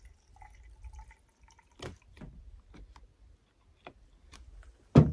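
Scattered light clicks and taps from a chainsaw being handled while it is fuelled, with one louder knock near the end.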